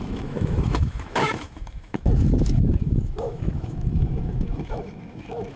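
Skateboard on a concrete court: two sharp clacks of the board, the second and louder about a second in, then the low rumble of the wheels rolling over rough concrete that fades near the end.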